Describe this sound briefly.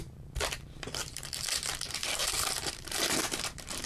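Foil wrapper of a baseball card pack torn open and crinkled.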